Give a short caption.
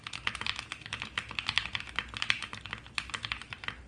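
Steady fast typing on a Bakeneko65 custom mechanical keyboard with lubed KTT Rose linear switches, MT3 keycaps and lubed Cherry stabilisers, on an FR4 half plate in a gummy O-ring mount, on a 3 mm deskmat.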